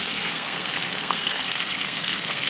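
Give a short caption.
Brook trout fillets frying in oil in a skillet: a steady sizzle.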